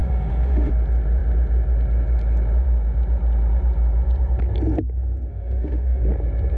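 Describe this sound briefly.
Steady, muffled underwater rumble of water rushing past a towed camera housing, with the even hum of the towing boat's engine carried through the water. A few sharp knocks from the rig come late on, along with a brief dip in the rumble.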